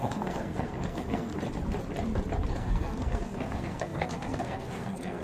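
Hooves of several horses clopping irregularly on cobblestones, over a low murmur of a crowd.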